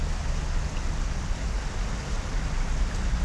Vilnius, Lithuania, river Vilnia
ambiences at the river
Vilniaus apskritis, Lietuva, 18 October 2019, 18:00